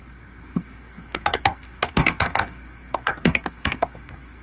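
Typing on a computer keyboard: a quick run of key clicks starting about a second in, after a quiet moment.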